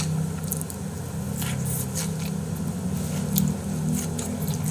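Close-up chewing of raw beef, with wet, squishy mouth sounds and scattered small clicks.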